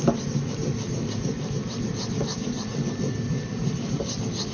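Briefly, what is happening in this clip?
A 3V steel knife blade being stroked back and forth on a wet natural Japanese finishing stone (Kyoto Shohonzan awase toishi): a steady rhythmic scraping, with an occasional sharp click.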